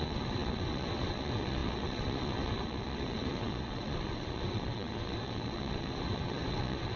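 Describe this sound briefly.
Twin-screw food extruders running on a fried-snack production line, pushing out dough strands: a constant machine drone with a steady high whine over it.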